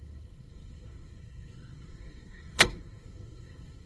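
A 65 A three-pole magnetic contactor pulling in with a single sharp clack nearly three seconds in, as the over/under voltage monitor is set back into range and re-energises its coil, restoring the three-phase supply. A steady low hum runs underneath.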